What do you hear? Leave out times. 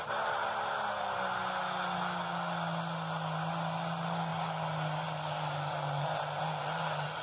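Farm-stock pulling tractor's diesel engine under full load hauling a pulling sled: the note climbs as it launches.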